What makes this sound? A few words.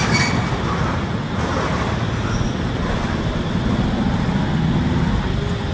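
traffic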